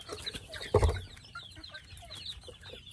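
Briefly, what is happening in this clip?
A flock of chickens clucking while they feed.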